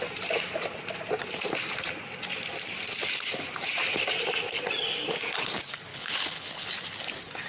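Soft rustling and scattered small clicks from a long-tailed macaque handling a paper drink carton at its mouth, with one short high chirp about halfway through.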